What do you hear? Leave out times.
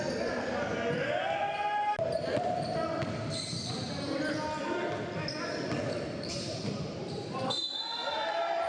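Basketball game sound in a large gym: a ball bouncing on the hardwood floor, with players' voices calling out and echoing in the hall.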